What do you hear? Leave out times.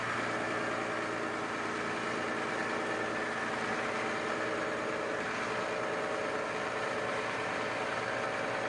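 New Holland T7.245 tractor's six-cylinder diesel engine running steadily under load as it pulls a Lemken reversible plough through the soil.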